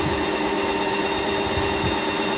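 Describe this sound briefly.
Ninja Creami ice cream maker starting up and running its Ice Cream program, the motor driving the paddle down through a frozen tub of base. It makes a steady motor whine with several held tones over a grinding rumble.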